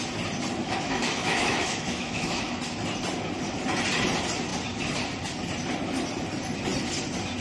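Fully automatic PET bottle blowing machine running: a steady mechanical rattle and clatter, with a burst of compressed-air hiss every two to three seconds as each blowing cycle vents.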